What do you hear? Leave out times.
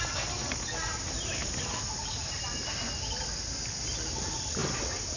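Steady high-pitched insect chorus, with scattered short chirps and squeaks over it and a low rumble underneath.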